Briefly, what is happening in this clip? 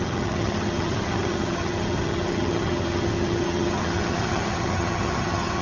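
Bobcat S450 skid steer's diesel engine running steadily.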